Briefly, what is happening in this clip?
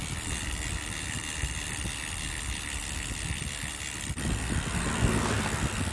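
A motor vehicle's engine running steadily, with street noise.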